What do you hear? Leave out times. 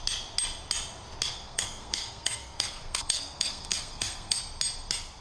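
A tent peg being hammered into gravel ground.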